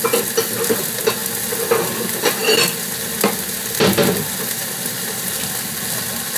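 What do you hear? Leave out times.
Scrambled eggs sizzling in a frying pan.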